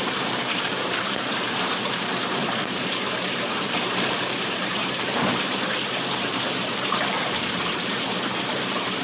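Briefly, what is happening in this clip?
Water from an ornamental rock fountain's small waterfall splashing steadily into its fish pool, with a few faint clicks.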